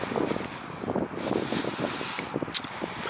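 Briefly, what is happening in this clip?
A person walking over rough grass: footsteps and rustling.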